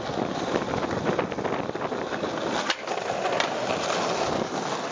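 Skateboard rolling on concrete: a steady wheel rumble with many small ticks, dipping briefly about two and a half seconds in.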